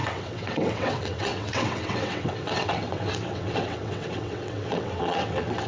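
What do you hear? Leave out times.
Plastic humidifier housing being handled and pulled apart by hand: scattered clicks, knocks and rubbing of plastic parts.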